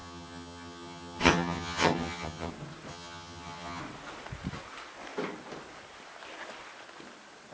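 1975 Valmet-Schlieren traction elevator: the car's low running hum stops with a loud clack about a second in, followed at once by a second clack and some clatter as the doors are opened. A couple of thuds come a few seconds later as the hinged landing door swings shut on its closer.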